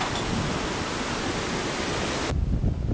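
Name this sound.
wind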